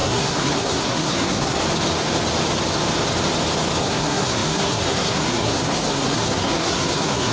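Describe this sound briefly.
Ship's in-line main diesel engine running steadily: a loud, unbroken engine-room drone with a low hum beneath it.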